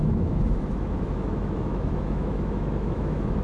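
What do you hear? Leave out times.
A car's engine and tyres running at a steady cruising speed, heard from inside the cabin as a low steady rumble.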